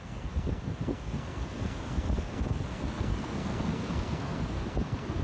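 Ocean surf breaking and washing ashore, its hiss swelling through the middle. Wind buffets the microphone in short low rumbles throughout.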